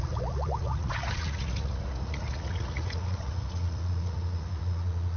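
Liquid dip poured in a thin stream from a small bottle, trickling and splashing into a galvanized metal can of sudsy water, over a steady low rumble.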